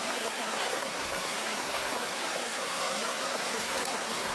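A forest stream tumbling over boulders in a small cascade: a steady rushing of water.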